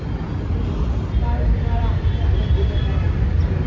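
Busy city street traffic: a steady low rumble of engines, with auto-rickshaws among the vehicles.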